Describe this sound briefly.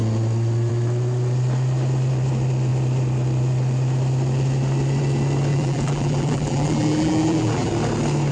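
Small motorcycle engine running under way.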